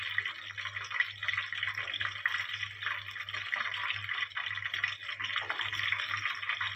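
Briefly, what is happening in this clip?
Hot oil sizzling and crackling steadily around breadcrumb-coated chicken pieces deep-frying in a kadai, on their first fry. A low steady hum sits underneath.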